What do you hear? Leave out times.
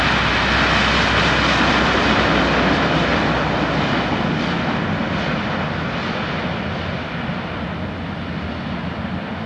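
Dash 8 Q400 turboprop airliner landing and rolling out, its twin turboprop engines and propellers running.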